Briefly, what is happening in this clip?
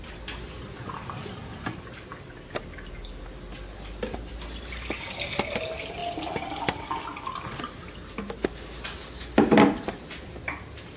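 Vegetable juice poured from a juicer's jug into a glass jar.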